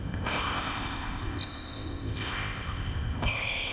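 Badminton rally: rackets smack a feather shuttlecock four times, about one to two seconds apart, with short high squeaks from players' shoes on the court floor between hits.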